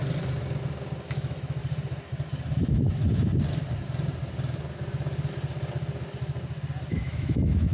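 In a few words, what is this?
traffic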